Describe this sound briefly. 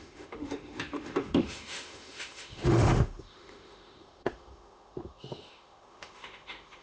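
Metal clanks and knocks as a brake caliper carrier bracket is handled and fitted onto the rear hub, with one heavier thump.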